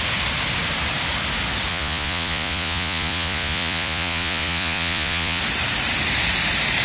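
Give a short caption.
Waterfall.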